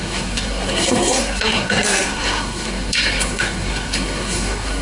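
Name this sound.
cutlery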